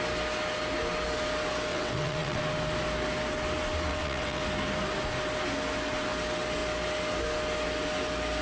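High-velocity pet dryer blowing a steady rush of air through its hose and nozzle into a cat's damp coat, its motor giving a constant whine.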